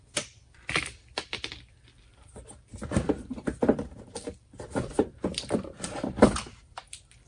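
A screwdriver clicks at the screws of a van's plastic fuel filler housing. Then comes a busier run of plastic-and-rubber clicks and scrapes as the housing is worked loose and pulled out, with one sharp knock near the end.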